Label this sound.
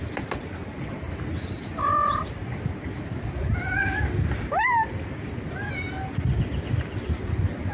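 cat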